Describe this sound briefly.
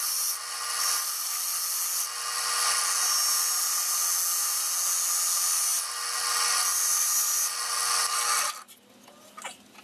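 Wood lathe running while a hand-held turning tool cuts a spinning wooden disc: a steady hiss of the cut over the lathe's hum.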